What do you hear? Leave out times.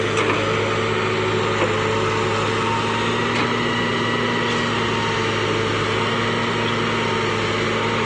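Heavy diesel machinery engine running steadily at a constant pitch, with a few brief light knocks.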